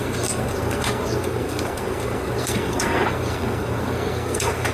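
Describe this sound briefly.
Scattered light clicks and taps of small metal and plastic parts as a cassette deck's tape transport mechanism is handled and set back into its chassis.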